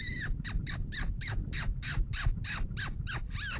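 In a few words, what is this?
fox whistle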